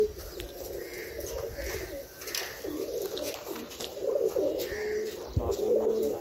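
Pigeons cooing: several short, faint coos, with a few light clicks and a dull thump about five and a half seconds in.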